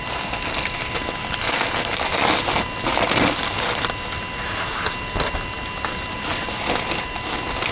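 Clear plastic bag of foil-sealed diamond painting drill packets crinkling as it is handled, with a run of louder crinkles about one and a half to three seconds in.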